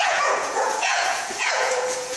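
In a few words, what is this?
dog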